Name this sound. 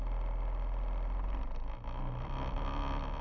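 quad bike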